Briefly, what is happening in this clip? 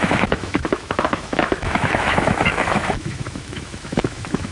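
Hooves of several horses galloping hard, a dense, fast clatter.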